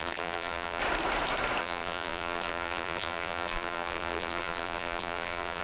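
Two kittens eating chunks of wet cat food in gravy from a glass dish: faint, irregular wet smacking and chewing clicks over a low hiss.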